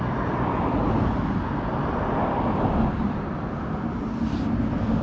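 Steady road traffic noise, cars passing on a nearby busy road.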